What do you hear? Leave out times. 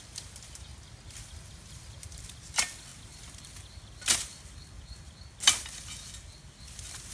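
Machete swinging and slashing through thick grass and brush.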